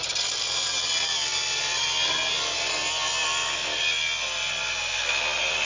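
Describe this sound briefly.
Angle grinder grinding and cutting steel, its whine wavering in pitch as the disc bites into the metal.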